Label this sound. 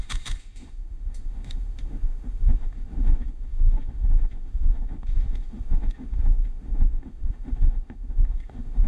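footsteps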